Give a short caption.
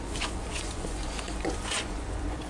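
Scattered clicks and knocks as a pair of car rear shock absorbers are handled and set upright, over a low steady rumble.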